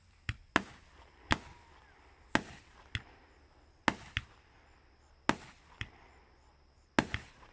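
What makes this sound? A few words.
fireworks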